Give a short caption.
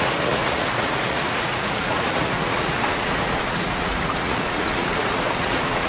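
Steady wash of sea surf on a rocky shore, with wind rumbling on the microphone.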